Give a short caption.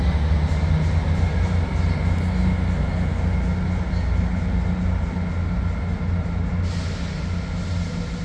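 Diesel multiple unit train running under power.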